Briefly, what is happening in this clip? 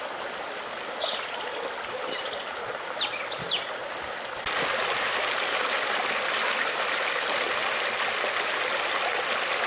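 Small songbirds singing, with repeated rapid trills and short chirps, over a steady hiss of water.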